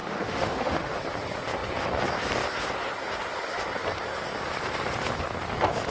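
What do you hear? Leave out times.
Wind buffeting the microphone over the wash of surf on the beach: a steady rushing noise that rises and falls a little.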